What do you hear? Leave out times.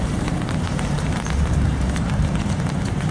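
Rainy street ambience: a steady low rumble with many small scattered ticks, typical of rain pattering on an umbrella close to the microphone, and faint voices in the background.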